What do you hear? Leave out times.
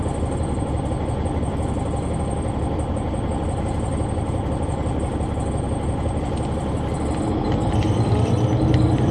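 Cabin of a Neoplan AN459 articulated diesel bus: its Caterpillar C9 ACERT engine runs with a steady low drone.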